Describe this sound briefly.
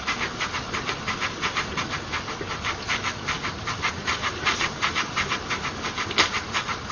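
RETROL model beam steam engine running slowly under its own steam, its valve and exhaust making a fast, even ticking chuff.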